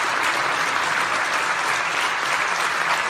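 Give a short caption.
Theatre audience applauding a concert band.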